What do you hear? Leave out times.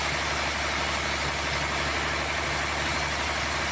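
Band sawmill running steadily: the drive motor's even hum under the hiss of the band blade sawing a trembesi (rain tree) slab.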